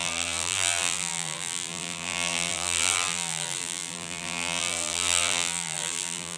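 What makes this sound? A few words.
brush cutter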